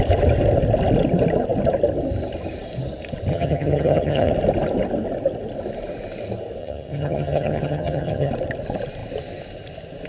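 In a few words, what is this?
underwater bubbles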